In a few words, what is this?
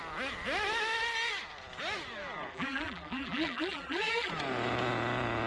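RC nitro engine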